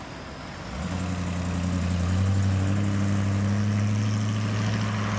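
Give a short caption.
A line of classic and modern cars drives past one after another as they pull away, among them an early-1970s Plymouth muscle car and a late-1930s Ford pickup.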